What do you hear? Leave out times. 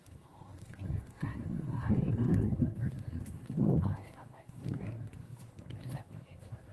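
Footsteps on asphalt and muffled voices.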